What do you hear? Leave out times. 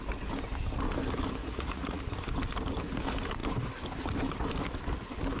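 Mountain bike rattling and clattering down a rocky, rooty trail, tyres and frame jolting over rocks in a steady stream of knocks, with wind rushing on the camera microphone. The brakes are held hard to the bar, their pads described as nearly gone.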